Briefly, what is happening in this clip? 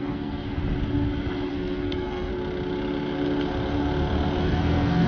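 An engine running at a steady speed with a constant hum, over a rough low wind and road rumble.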